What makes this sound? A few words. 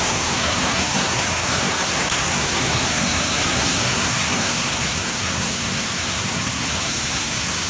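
creek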